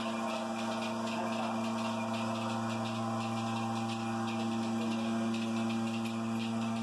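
Bucket milking machine running: a steady vacuum-pump hum, with the pulsators' fast, even rhythm of hissing clicks over it.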